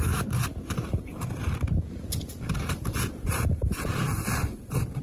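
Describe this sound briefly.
Rubber boots shuffling and crunching in snow and dry brush, with scattered scraping and rustling at uneven intervals.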